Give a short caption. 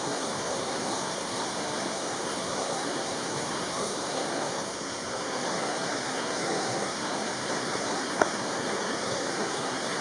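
A mountain stream rushing steadily: an even, unbroken sound of flowing water.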